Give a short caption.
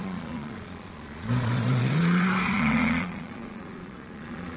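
A 4x4 off-roader's engine running steadily.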